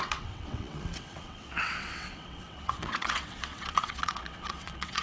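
Hard plastic dust cover for a gaming chair's side bracket being handled: a scatter of light clicks and knocks, with a short scraping rustle about two seconds in.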